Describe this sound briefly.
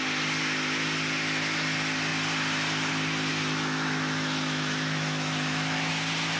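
Engine of a modified pulling tractor with open individual exhaust pipes running at a steady low speed.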